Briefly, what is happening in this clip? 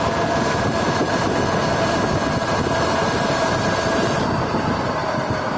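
Sur-Ron X electric dirt bike's motor and drivetrain whining steadily at cruising speed, over wind and road noise.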